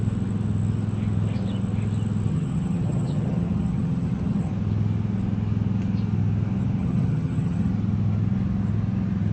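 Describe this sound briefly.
A steady low buzzing hum.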